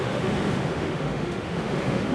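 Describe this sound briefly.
Rain falling on a car window.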